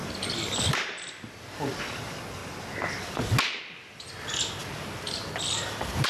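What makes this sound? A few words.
stick strike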